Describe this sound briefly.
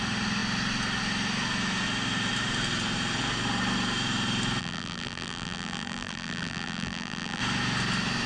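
ATV engine running at low trail speed.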